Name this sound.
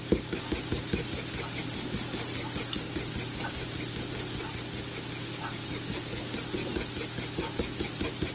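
pencil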